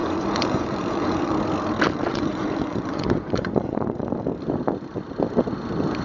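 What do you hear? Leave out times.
Bicycle rolling over pavement, heard from a camera mounted on the bike: steady tyre and road noise with rattling knocks from the frame and mount over bumps.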